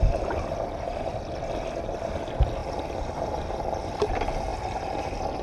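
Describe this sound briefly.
Water gurgling and trickling aboard a bass boat.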